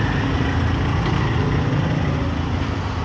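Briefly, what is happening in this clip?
Steady street noise with motor vehicle engines running, like passing traffic.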